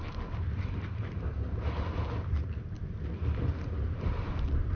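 Steady low rumble of wind buffeting the microphone, with scattered light crackles and scrapes from branches and bark as someone moves in the tree.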